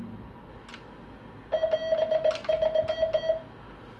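Semi-automatic telegraph key (a Vibroplex-style bug) keying Morse code: a mid-pitched beeping sidetone chopped into a quick run of short tones, with the key's contacts clicking, for about two seconds from just before the middle. A single click comes about a second in.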